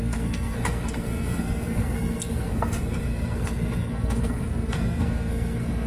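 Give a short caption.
Steady low machinery hum with a few constant tones, overlaid with scattered clicks and taps of hand tools on the ice machine's stainless-steel housing.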